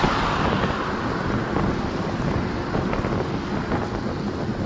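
Wind rushing over a bicycle-mounted camera's microphone while riding, with a steady rumble of road and traffic noise.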